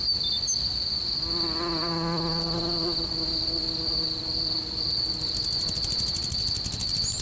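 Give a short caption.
A cricket trilling steadily at a high pitch.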